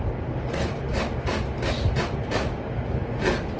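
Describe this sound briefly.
Fresh coconut meat being grated by hand on a coconut-grater stool (kudkuran).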